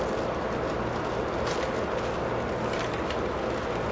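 Steady low hum of engine-room machinery, with a few faint crackles of a plastic bag being handled.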